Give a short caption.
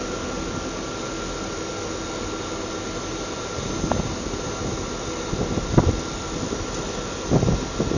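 Industrial drying plant machinery running steadily: a continuous roar with a faint high whine.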